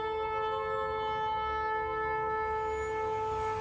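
A single long horn blast held steady on one note over a low rumble.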